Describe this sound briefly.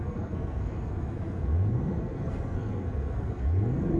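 Honda Odyssey minivan's engine revving up again and again, with several rising climbs in pitch, as the driver works the van out of deep snow. The sound is heard from inside the cabin.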